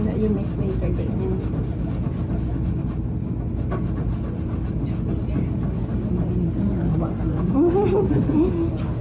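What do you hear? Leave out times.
Cold unsalted butter being grated on a fine metal box grater, a soft, repeated rasping, over a steady low kitchen hum.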